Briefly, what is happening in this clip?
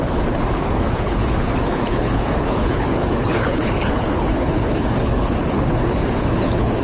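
Steady rushing of flowing river water mixed with wind on the microphone.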